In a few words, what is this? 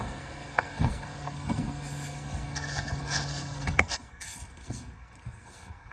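motor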